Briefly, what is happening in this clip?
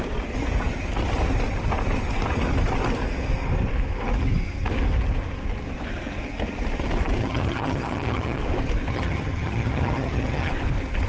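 Mountain bike being ridden on a rough dirt trail: wind buffets the microphone in a constant low rumble, while the bike's chain and frame rattle and the tyres knock over rocks in frequent sharp clicks.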